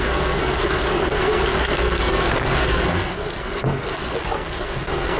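A gloved hand kneading raw minced meat with eggs and soaked bread rolls in a bowl: wet squelching and squishing, with two sharp clicks around the middle.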